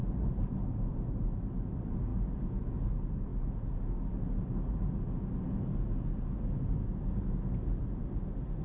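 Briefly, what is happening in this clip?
Steady low road rumble inside a Tesla electric car's cabin, from the tyres on the highway at about 45 to 50 mph.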